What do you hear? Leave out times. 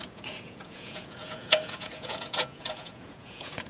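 Scattered light clicks and taps, a few with a brief ring, from handling as the bleed bottle and its hose are moved up above the clutch slave cylinder's bleeder valve.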